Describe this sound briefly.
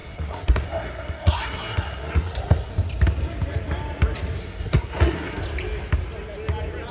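Several basketballs bouncing on a hardwood court, with frequent, irregular dribbles and thuds as players dribble, pass and shoot. It sounds like a large, largely empty arena, with indistinct voices mixed in.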